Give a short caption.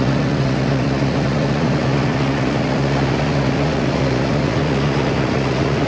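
de Havilland Chipmunk's four-cylinder inverted Gipsy Major engine and propeller running at a steady cruise, heard from inside the cockpit as a constant drone with a low hum and rushing air noise.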